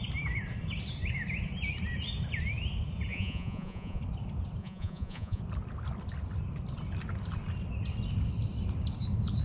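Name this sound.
bird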